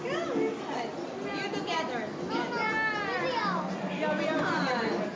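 A young child's excited, high-pitched voice: wordless squeals and exclamations that sweep up and down in pitch, several in a row.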